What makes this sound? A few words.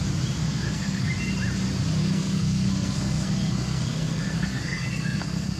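animal squeals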